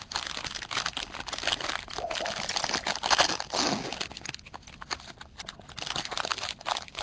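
Foil wrapper of a 2012 Topps Tribute Baseball card pack crinkling as it is handled and torn open by hand, a continuous crackle of many small snaps.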